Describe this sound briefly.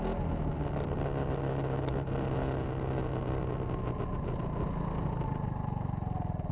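Kymco Racing S scooter's single-cylinder four-stroke engine, heard close to its aftermarket muffler while riding.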